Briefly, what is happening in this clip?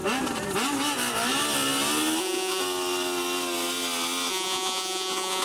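Modified ATV engine in a tractor-pull run.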